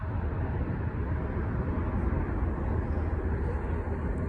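Steady roar of road traffic mixed with the engines of a Boeing 787 jet airliner on final approach, holding an even level throughout.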